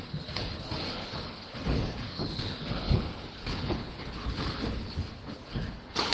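Low, irregular thuds and rustling between squash rallies, then near the end a sharp crack as the squash ball is struck on the serve and hits the wall.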